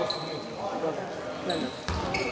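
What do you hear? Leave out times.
Basketball game in a large sports hall: voices of players and spectators calling out, with a ball bouncing on the hardwood court and scattered knocks.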